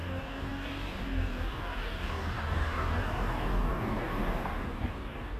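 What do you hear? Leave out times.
Street traffic: a passing vehicle's low rumble fading away into the steady noise of city traffic.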